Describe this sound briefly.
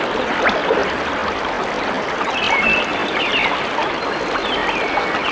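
Steady rush of a stream's running water.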